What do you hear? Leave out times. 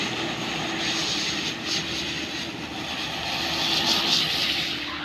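Diesel engine of a Mitsubishi Colt Diesel truck running steadily under heavy load as it tows an overloaded pickup uphill.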